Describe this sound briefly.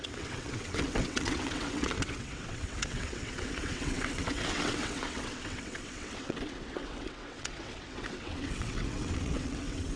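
Mountain bike riding down dusty dirt singletrack: tyres rolling over dirt and loose rock, with sharp clicks and rattles from the bike over bumps and wind rumbling on the microphone.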